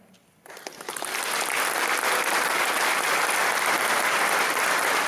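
Audience applauding, starting about three-quarters of half a second in and swelling to a steady, loud clapping within about a second.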